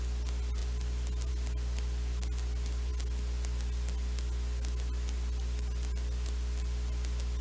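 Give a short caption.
Steady electrical hum with faint crackling static, unchanging throughout.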